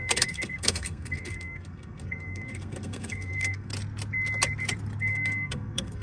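A 2004 Honda Civic's warning chime beeping steadily, one short high beep about once a second, over a steady low hum. Small clicks and rattles come from hands handling the ignition switch under the steering column.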